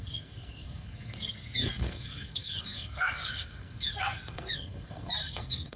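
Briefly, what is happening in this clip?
White-eyes calling at the nest.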